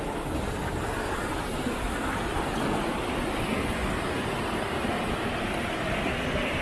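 Waterfall: a steady, even rush of falling water with no change in level.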